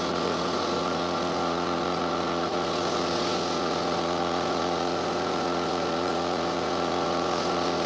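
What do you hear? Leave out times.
Air compressor running steadily with an even hum, under the hiss of a compressed-air paint spray gun spraying paint.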